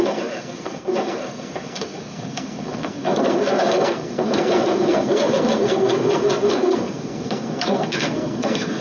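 Janome sewing machine stitching a seam through layered quilting fabric. It runs for a few seconds, then stops, and a few sharp clicks follow near the end as the work is taken out from under the presser foot.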